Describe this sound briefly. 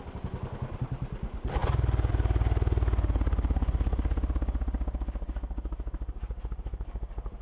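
Motocross bike engine revving hard several times, its pitch rising and falling with each burst of throttle.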